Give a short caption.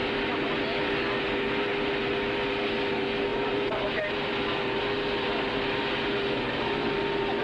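Steady whine and rumble of aircraft engines heard inside the cabin, with indistinct voices underneath.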